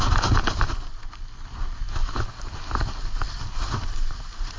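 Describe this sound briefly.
Skis hissing and scraping over packed, tracked-out snow during a downhill run, in surges, with wind rumbling on the action-camera microphone.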